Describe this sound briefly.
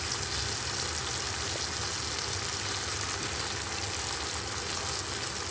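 Apple slices frying in butter and sugar in a nonstick frying pan, sizzling with a steady hiss.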